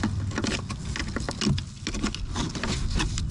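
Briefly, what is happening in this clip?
Gloved hands handling the plastic wheel-well trim and wiring in a car's front wheel well: irregular plastic clicks, knocks and rustling.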